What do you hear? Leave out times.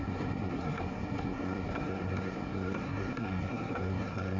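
Small coffee-cup gamma Stirling engine running.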